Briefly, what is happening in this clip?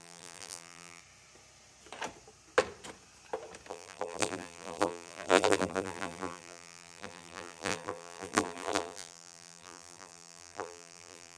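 Hands handling and fitting parts on top of a Suzuki K6A engine: irregular clunks, clicks and rattles in short clusters separated by pauses.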